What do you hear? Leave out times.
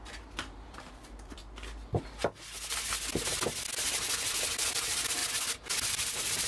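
Sandpaper rubbed by hand along a wooden tool handle.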